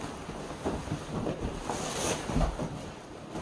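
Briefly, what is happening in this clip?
Plastic packing sheet rustling and crinkling, with scattered knocks and bumps from furniture being handled.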